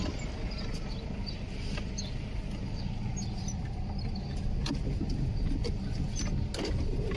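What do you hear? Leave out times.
Car driving, heard from inside the cabin: a steady low engine and road rumble with scattered sharp knocks and rattles.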